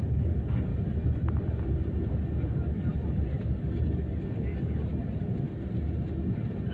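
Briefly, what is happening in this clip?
Steady cabin rumble of a jet airliner taxiing, its engines running at low power.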